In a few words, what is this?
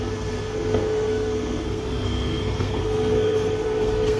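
machine hum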